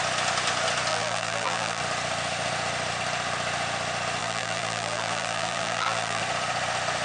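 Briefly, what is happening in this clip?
Engine idling steadily.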